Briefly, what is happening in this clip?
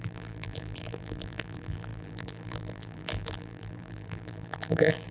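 Typing on a computer keyboard: irregular keystrokes clicking in quick runs.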